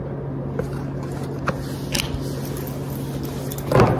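A steady low hum with a few faint taps of tarot cards being handled, then one sharper click near the end as the deck is picked up to shuffle.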